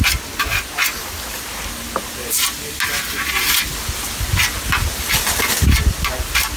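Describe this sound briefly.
Plastic filler spreader scraping body filler off a cardboard mixing board and across a panel: a run of short sharp clicks and scrapes.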